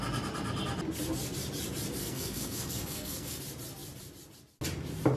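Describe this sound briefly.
A wood rasp scraping along the edges of a wooden hammer handle in repeated strokes.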